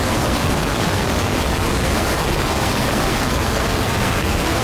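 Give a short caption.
A loud, unbroken wall of noise like static: the soundtracks of dozens of videos layered on top of one another until they blur into one hiss with no sound standing out.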